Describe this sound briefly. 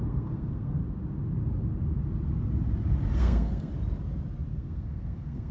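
Low, steady rumble of a car's engine and road noise heard from inside the moving vehicle.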